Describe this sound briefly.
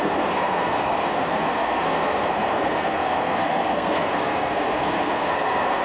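Shin-Keisei 200 series electric train with nose-suspended traction motors, heard from the cab while running: a steady rumble of wheels and running gear.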